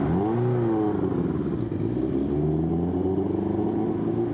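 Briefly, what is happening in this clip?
Car engine accelerating as the car pulls away, its note rising and falling as it picks up speed.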